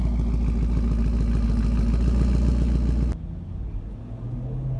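Chevrolet Camaro SS's 6.2-litre V8 idling steadily, loud at the quad exhaust tips. About three seconds in it cuts to a much quieter low engine hum from inside the car as it drives.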